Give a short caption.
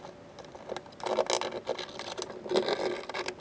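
Foil-faced Dynamat sound-deadening sheet handled and pressed down by hand onto a car floor pan.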